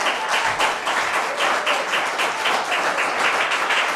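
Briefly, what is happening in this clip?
Audience applauding: a dense, steady patter of hand claps.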